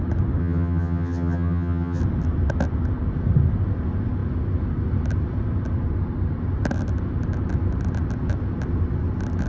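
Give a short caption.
Steady low rumble of road and engine noise heard from inside a moving car.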